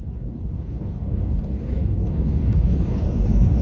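Airbus A319 cabin noise on approach to landing: a steady low rumble of the engines and airflow heard through the fuselage by the window seat over the wing. It fades in over the first second or two.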